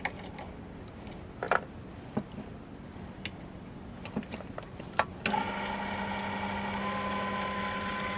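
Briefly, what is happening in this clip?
A few light clicks.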